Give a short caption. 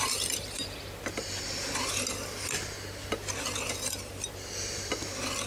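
Chef's knife being sharpened on a whetstone: irregular scraping strokes of the steel blade across the stone, with now and then a sharp click or knock of blade or stone.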